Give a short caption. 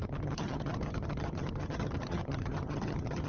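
Air-cooled 3.0-litre flat-six of a 1981 Porsche 911SC rally car running hard at speed, heard loud from inside the cabin, its note swelling and easing with the throttle, over constant tyre and road noise.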